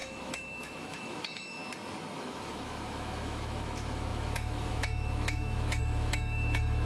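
Hand hammer striking red-hot steel held in tongs on a steel anvil, drawing out a tapered point. A few scattered ringing blows at the start, then a steady run of about three blows a second from about four and a half seconds in, over a low hum that grows from about two and a half seconds in.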